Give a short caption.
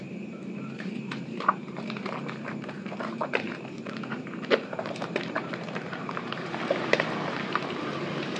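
Hand squeezing and kneading a soaked, mushy bar of Asepso orange soap in thick wet lather.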